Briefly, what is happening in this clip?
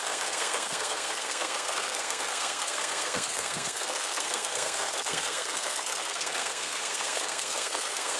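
Heavy rain pouring down: a steady, dense hiss.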